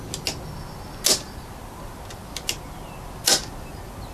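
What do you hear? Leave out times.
Type A RCBOs in a consumer unit tripping one after another as their test buttons are pressed.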